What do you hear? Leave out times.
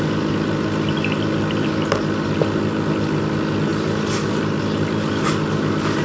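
Aquarium filter pump running: a steady motor hum under continuous trickling, pouring water.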